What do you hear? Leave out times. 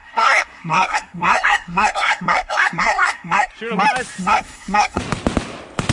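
Geese honking.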